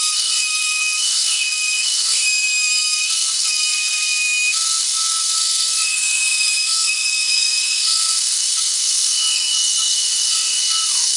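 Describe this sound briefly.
Plunge router running and cutting inlay grooves in an oak tabletop: a steady high-pitched whine over a continuous rushing cutting noise.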